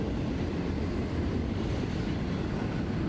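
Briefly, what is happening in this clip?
Intermodal freight train passing at steady speed, its loaded trailer and double-stack container cars rolling by: the continuous, even noise of steel wheels on rail.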